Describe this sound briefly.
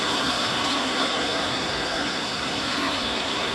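Electric mixer-grinder running steadily at speed, blending watermelon pieces with water into a smooth milkshake, a steady whine over the churning liquid.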